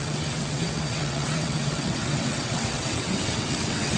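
Steady background noise of a large workshop: a constant low hum under an even hiss, with no sudden sounds.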